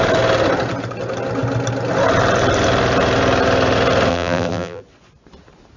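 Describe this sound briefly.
Brother PQ1500SL straight-stitch sewing machine running during free-motion quilting. It stitches in three runs with two short stops, the first run quieter and slower, the later ones faster.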